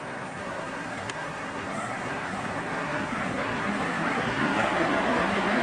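Distant engine rumble, a steady rushing noise that grows slowly louder over several seconds.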